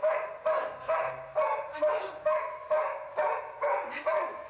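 A dog barking over and over in a fast, even rhythm, about three barks a second, each bark loud and at much the same pitch.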